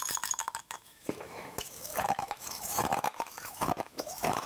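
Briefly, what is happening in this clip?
Close-miked crunching and chewing of small hard candies: a rapid, irregular run of sharp cracks and crunches.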